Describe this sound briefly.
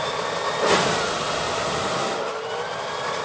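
Small 24 V DC centrifugal blower fan running with a loud rush of air and a whine that rises in pitch as it speeds up while its outlet is blocked by hand.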